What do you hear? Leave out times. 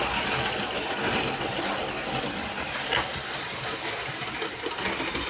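Model train running round its loop of track, a continuous mechanical rattle of wheels and drive. It swells loud each time the train passes close by and fades as it runs round the far side.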